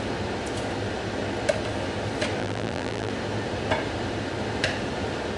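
Four light clinks of a spoon against a glass bowl as yogurt is spooned onto chicken, over a steady background hum.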